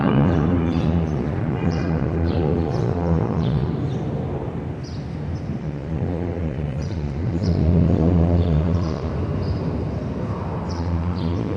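Jet airliner's engines rumbling overhead as it climbs away, swelling about two thirds of the way through. Small birds chirp now and then.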